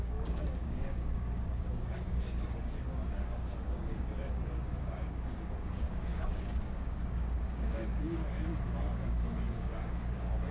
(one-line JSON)
{"date": "2011-07-08 17:05:00", "description": "Postauto nach Wyler im lötschental zum Umsteigen in die Seilbahn. es wird immer Rucksackiger und Bergschuhiger", "latitude": "46.38", "longitude": "7.75", "timezone": "Europe/Zurich"}